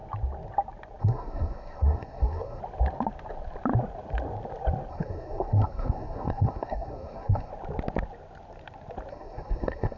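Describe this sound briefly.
Muffled underwater sound through an action camera's waterproof housing.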